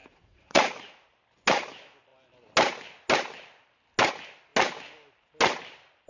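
A handgun fired about nine times in quick succession, the shots about half a second to a second apart, each trailing off in a short echo.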